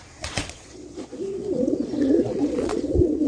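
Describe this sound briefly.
Several domestic pigeons cooing.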